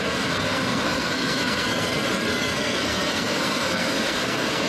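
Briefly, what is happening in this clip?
Train of passenger coaches rolling slowly past.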